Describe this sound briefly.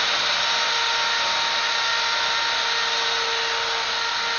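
Cordless drill running steadily under load, boring into the plastered masonry jamb of a window opening, with a constant whine over the grinding of the bit.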